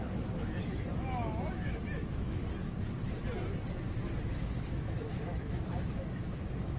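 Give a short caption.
MBTA Red Line subway car running at speed, heard from inside the car: a steady low rumble of wheels on the track.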